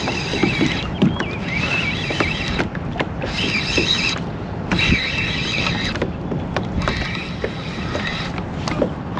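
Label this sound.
fishing reel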